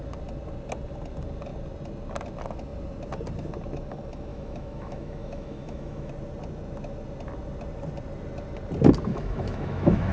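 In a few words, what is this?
car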